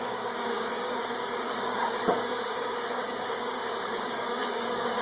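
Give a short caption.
Honeybees buzzing steadily around an opened hive of combs.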